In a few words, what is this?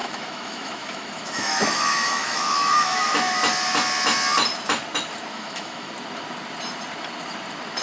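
screwdriver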